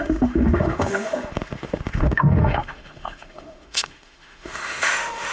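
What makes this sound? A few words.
underwater bubbles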